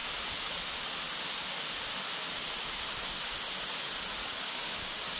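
Waterfall: a steady, even rush of falling water with no breaks.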